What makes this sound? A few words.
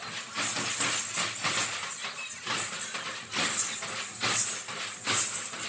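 drums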